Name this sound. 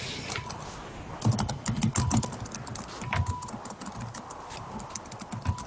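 keyboard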